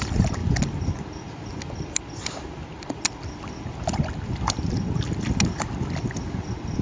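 Boston terrier puppy splashing in a shallow mud puddle, biting and pawing at the muddy water in irregular wet slaps and small clicks, over a low rumble.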